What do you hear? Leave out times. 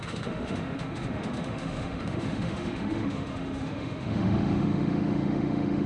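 Husky HyPET 400 PET preform injection molding line running: a loud, steady machine hum with a droning tone.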